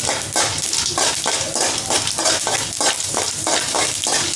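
Mustard seeds, cumin and chana dal sizzling in hot oil in a metal kadai, with frequent crackles, while a slotted spatula stirs and scrapes across the pan.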